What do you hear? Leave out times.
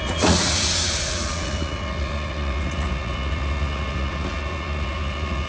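Sheffield Supertram trams humming steadily, their onboard electrical equipment giving several steady tones at once.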